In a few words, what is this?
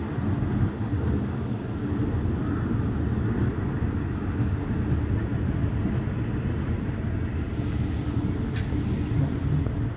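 diesel locomotive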